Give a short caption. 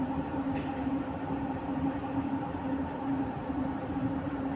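Steady drone of heavy cement-plant machinery, with a constant low hum.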